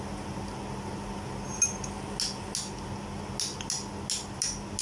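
Push-button on/off switch of a rechargeable handheld searchlight clicking as it is pressed repeatedly through a screw fitted in place of its broken plastic pusher: about nine sharp clicks, roughly two to three a second, starting about one and a half seconds in, over a low steady hum. The switch is springing back freely, a sign that the repair works.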